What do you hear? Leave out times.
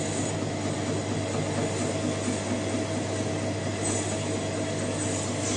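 Metal lathe running under cut, its tool turning down a rusty metal bar and throwing off curled chips: a steady motor hum under the scraping hiss of the cut, with brief higher squeals from the tool now and then.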